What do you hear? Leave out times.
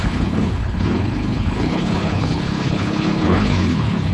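Yamaha WR155R's single-cylinder engine running, first at a steady idle.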